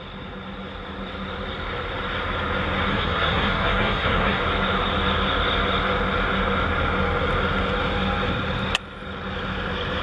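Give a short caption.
Steady low hum of heavy marine diesel engines from a passing container ship and its escort tug.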